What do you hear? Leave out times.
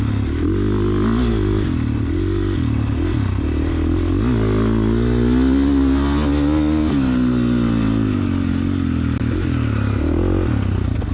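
KTM 450 single-cylinder four-stroke motocross bike engine running and revving as it is ridden, its pitch repeatedly rising and falling.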